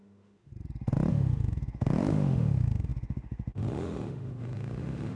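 Motorcycle engine revved hard several times through a loud exhaust, the pitch climbing and dropping back with each blip; it starts abruptly about half a second in after a faint hum.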